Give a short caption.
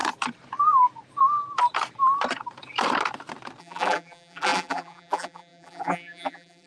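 A person whistling a few short, wavering notes in three brief phrases, among sharp clicks and clacks of carded toy packaging being handled and knocked on shelf pegs.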